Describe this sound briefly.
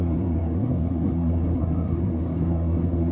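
Cabin noise of a Boeing 737-800 climbing out after takeoff, heard from a window seat beside the wing: the steady low rumble of its CFM56-7B turbofan engines and airflow, with a few faint steady hums over it.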